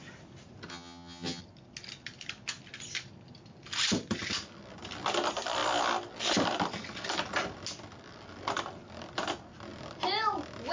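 Metal Beyblade spinning tops launched into a clear plastic stadium about three and a half seconds in, then spinning and clattering against each other and the stadium walls with sharp metallic clicks and clashes. A child's voice comes in near the end.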